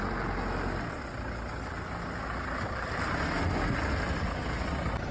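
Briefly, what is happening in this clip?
Toyota forklift's engine running steadily, with a few short knocks.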